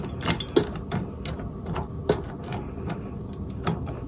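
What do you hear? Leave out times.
A metal fork stirring soaked dog kibble in a stainless steel bowl.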